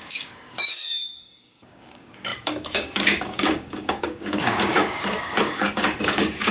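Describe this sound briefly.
Metal hand tools clicking and clinking against an oil burner's nozzle and electrode assembly as it is worked with a wrench.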